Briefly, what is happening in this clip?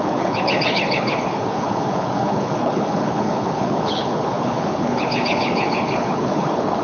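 American robin distress calls.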